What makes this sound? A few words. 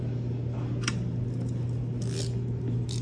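plastic packaging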